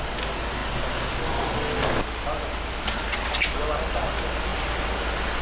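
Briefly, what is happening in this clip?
Indistinct voices and chatter over a low, steady rumble.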